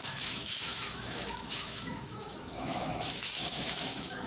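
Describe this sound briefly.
Palm rolling flat plastic raffia strands against bare skin to twist them into cord: a run of irregular brushing, rustling swishes.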